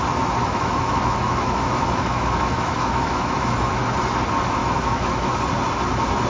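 Laser engraver running as its head moves over a whiskey bottle's label, etching it: a steady machine hum with a constant whine over it.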